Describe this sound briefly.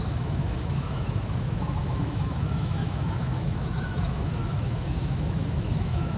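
A steady, high shrill chorus of insects with a pulsing texture.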